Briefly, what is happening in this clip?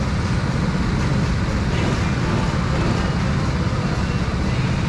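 Go-kart engine running steadily.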